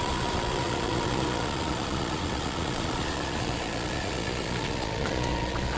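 Subaru Forester's EJ20 2.0-litre flat-four engine idling steadily. From about four and a half seconds in, a few light ticks of footsteps on gravel come in.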